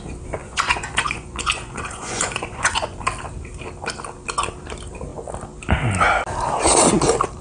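Close-miked chewing and biting of grilled beef intestines and kimchi: many short mouth sounds in quick succession. About six seconds in comes a louder, noisier stretch lasting about a second and a half.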